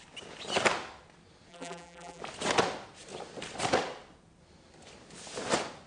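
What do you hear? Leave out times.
Karate techniques being performed: about ten short swishing thuds in uneven bunches, as uniform cloth snaps and feet strike the floor.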